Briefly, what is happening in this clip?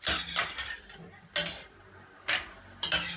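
Metal ladle knocking and scraping against a steel pot while boiled cauliflower florets are scooped out and dropped into a foil baking tray.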